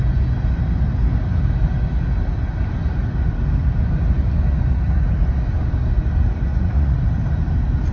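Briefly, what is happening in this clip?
CSX freight train of hopper cars rolling past, a steady low rumble of wheels on rail.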